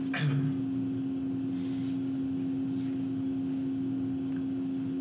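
Steady room hum with a constant low tone, and one short sound about half a second in.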